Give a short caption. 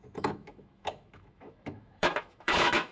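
Hand tools and metal parts knocking and clinking as they are worked by hand.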